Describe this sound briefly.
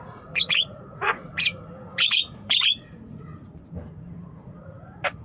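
Javan myna (jalak kebo) calling: a series of short, sharp squawking calls in quick clusters.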